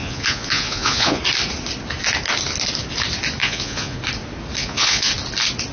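Wrapping paper crinkling and softly tearing as a child carefully picks a small present open: faint, irregular crackles, a little louder about five seconds in.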